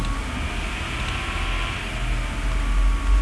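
Steady low rumble with a faint hum, the background noise of the recording's microphone, with no clear event standing out.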